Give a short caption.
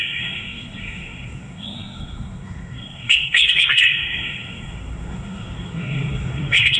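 Red-whiskered bulbul singing.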